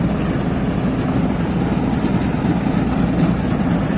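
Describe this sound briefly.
Bizon Rekord Z058 combine harvester running while harvesting: its diesel engine and threshing machinery make a steady mechanical din that grows gradually louder as the combine comes up close.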